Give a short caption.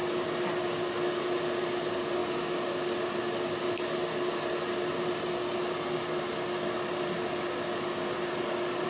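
Steady hum of a room air conditioner.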